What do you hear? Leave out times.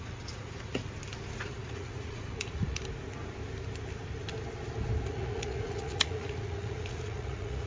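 Scattered light clicks and taps of small tools and parts.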